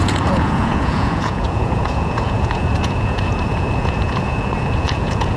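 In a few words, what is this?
wind noise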